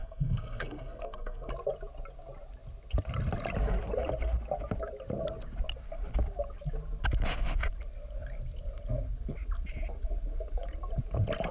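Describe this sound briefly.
Muffled underwater sound picked up by a camera submerged in a flooded quarry: water gurgling and rumbling against the housing, with several louder rushes.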